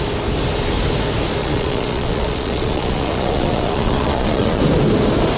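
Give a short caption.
Twin MiG-21 turbojet engines of the Big Wind fire-fighting tank running at full throttle.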